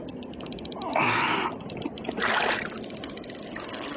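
Spinning fishing reel clicking rapidly and evenly as a hooked sierra (Atlantic bonito) is brought up to the surface. There is a sharp breath about a second in, and water splashes as the fish thrashes at the surface.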